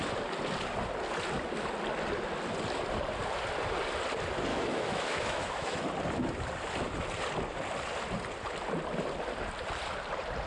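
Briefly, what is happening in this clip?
Rushing river water as an inflatable kayak runs a channel through a small class 1–2 rapid, with wind on the microphone.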